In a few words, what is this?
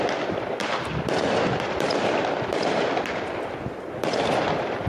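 fireworks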